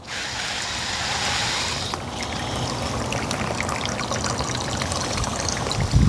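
Water from a garden hose running into a sewer cleanout pipe as the line fills, a steady splashing gurgle with small crackles that starts suddenly just after the start. A short low thump near the end.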